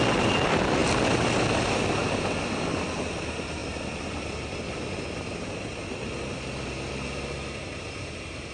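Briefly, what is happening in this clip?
Suzuki GSX-R 1000 K4's inline-four engine running at road speed under heavy wind rush, its note falling slowly as the bike rolls off.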